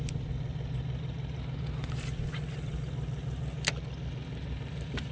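Steady low hum of a boat's motor running, with a few sharp clicks from the spinning reel and rod being handled.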